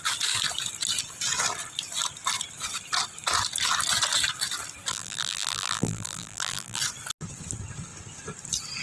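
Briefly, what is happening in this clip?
Thin plastic sheet crinkling and rustling under hands kneading a spice marinade paste.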